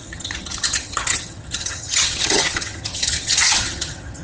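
Small paper sugar packet being torn open and crinkled by hand: a string of short, faint rustles and tears, the loudest about three and a half seconds in.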